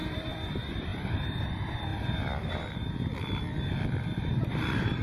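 Radio-controlled model aircraft flying overhead, their motors whining and sweeping up and down in pitch as they pass and turn, over a steady low rumble.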